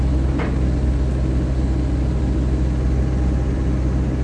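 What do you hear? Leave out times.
Komatsu PC195LC excavator's diesel engine running steadily under hydraulic load while it digs and swings, its note shifting a few times as the work changes, with a few short knocks from the working machine.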